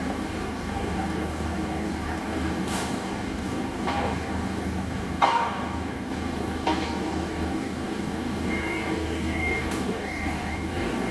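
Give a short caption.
Forklift engine running steadily.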